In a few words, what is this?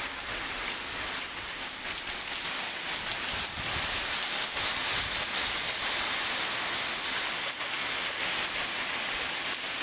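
rain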